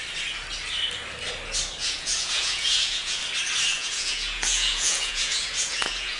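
A roomful of caged budgerigars chattering and squawking in a continuous busy twitter, with a couple of light clicks in the second half.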